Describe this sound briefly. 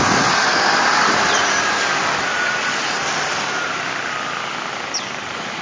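Road traffic.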